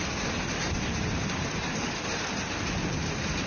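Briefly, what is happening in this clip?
Rain falling steadily in a thunderstorm.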